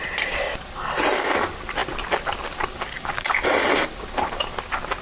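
Instant ramyeon noodles slurped up from chopsticks: two loud, hissy slurps about two and a half seconds apart, each about half a second long, with small wet chewing clicks between.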